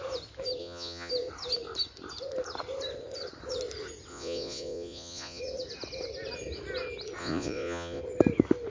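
Dawn chorus of wild birds: a low coo repeats about twice a second throughout, while songbirds sing high chirps and a fast trill. A few sharp clicks come near the end.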